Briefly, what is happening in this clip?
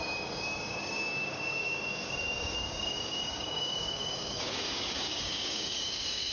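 MiG-29 fighters' twin Klimov RD-33 turbofan engines running up, with a steady jet rush under a high turbine whine that rises in pitch. Later, whines from more than one engine bend down and back up as the engines settle and the jets move off.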